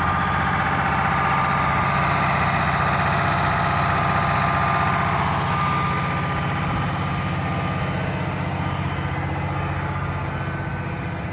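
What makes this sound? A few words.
diesel engine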